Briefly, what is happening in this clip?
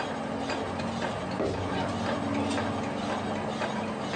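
Metal lathe running with a cast differential gearbox housing spinning in its chuck while a boring bar cuts the bearing seat.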